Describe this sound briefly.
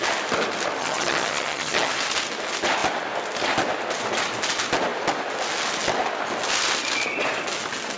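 Fireworks going off in a dense, unbroken barrage of crackles and pops, rockets and sparkling effects bursting one after another.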